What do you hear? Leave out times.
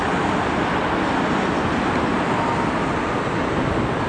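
Jet engines of a Hawaiian Airlines twin-engine widebody airliner on final approach to land: a steady, even rushing noise.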